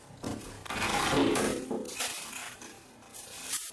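Scraping, rustling clatter of objects being handled, loudest about a second in, with a few smaller knocks after.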